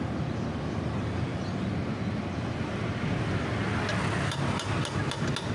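Steady low background noise, then from about three and a half seconds in, quick metal-on-metal knocks with a ringing edge, about three a second: a steel pipe striking a rod welded into a scooter's final-drive bearing to work the bearing out of the case.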